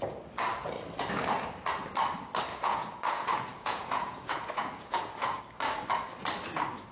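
Horse's hooves clip-clopping at a steady walk on a concrete barn aisle, about three strikes a second.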